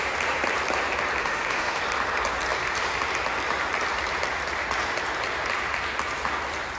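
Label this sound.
audience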